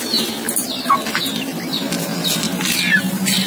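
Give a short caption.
Young Aseel chickens feeding from a steel bowl: beaks tap and click on the metal while they cluck and give short high chirps.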